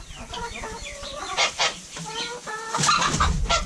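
Chickens clucking and squawking in short broken calls while they are being caught for wing clipping. A loud burst of noise comes about three seconds in.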